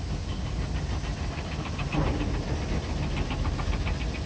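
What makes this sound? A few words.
dog chewing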